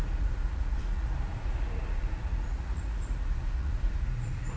Berlin Bürknerstr., backyard window - ambience at noon, a pidgeon
ambience in the backyard, Saturday around noon, a pidgeon makes strange sounds.
(Sony PCM D50, Primo EM172)